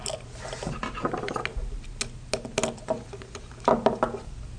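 Scattered light clicks and scrapes of small steel hex keys turning socket head screws and washers as a metal servo plate is fastened to a servo, with a short cluster of louder clicks about four seconds in.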